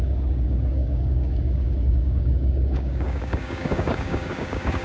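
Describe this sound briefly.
Low, steady rumble of a small boat under way on the water with wind buffeting the microphone.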